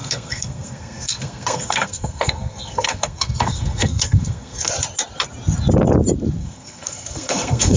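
Ratcheting wrench clicking in short strokes as a bolt by the A/C compressor line is worked loose, with two louder dull rumbling bumps from hands and tool handling in the second half.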